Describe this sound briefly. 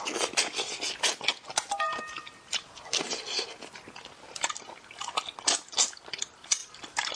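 Close-miked chewing and lip-smacking of a person eating braised fish, a dense run of wet mouth clicks and smacks.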